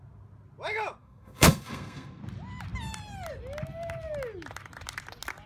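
A black-powder cannon fires once, a single very loud boom just under one and a half seconds in, after a brief shout and followed by a low rumbling tail. Voices call out afterwards, and rapid clapping starts near the end.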